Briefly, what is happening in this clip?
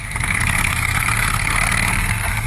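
Cruiser motorcycle engine and exhaust running under way, pulling away and cruising.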